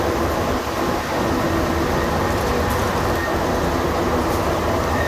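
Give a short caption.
Montreal Metro train running between stations on its rubber tyres: a loud, steady rumble with several steady humming tones.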